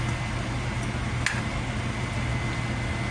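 A steady low machine hum with an even hiss, like a kitchen fan running, with two light clicks: one at the start and one about one and a half seconds in.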